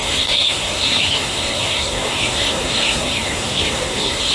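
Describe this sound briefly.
Outdoor grassland ambience full of quick, high, downward-slurred chirps from small birds calling all around.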